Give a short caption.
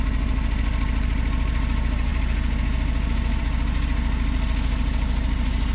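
Caterpillar D11 bulldozer's diesel engine running steadily while the dozer digs and pushes dirt.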